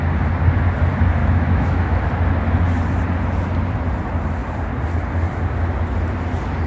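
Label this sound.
road traffic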